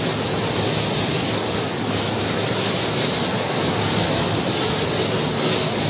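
A cloth wiping chalk off a blackboard: steady, even rubbing.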